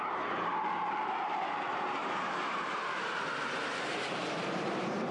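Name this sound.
jet aircraft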